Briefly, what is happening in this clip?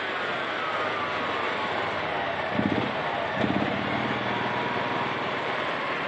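EZGO golf cart's Kawasaki FE400 13 hp single-cylinder four-stroke engine being cranked by its belt-driven starter-generator with a rising whine.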